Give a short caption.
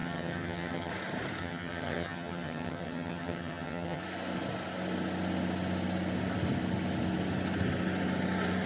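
Truck-mounted borewell drilling rig running.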